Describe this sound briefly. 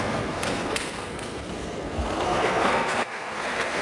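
Arena crowd applauding a won point in a table tennis match.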